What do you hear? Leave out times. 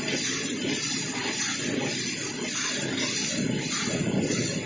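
Power loom converted to rapier weaving, running steadily while it weaves: a loud, continuous mechanical noise with a fast, even beat.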